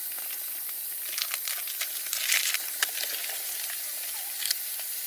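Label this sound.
plastic packaging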